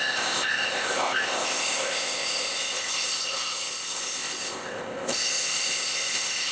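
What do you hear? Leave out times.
MARC commuter train of bilevel passenger cars rolling past, a steady rumble with the wheels squealing on the rail in several high held tones.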